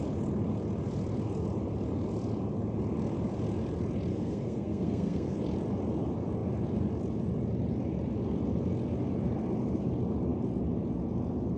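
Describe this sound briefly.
The two Napier propjet engines of a Fairey Rotodyne running steadily: a dense, even engine and propeller noise with a faint steady whine above it.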